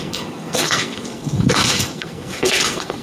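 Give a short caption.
Footsteps over broken debris on a floor.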